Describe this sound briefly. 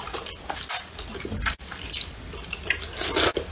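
Mukbang eating sounds.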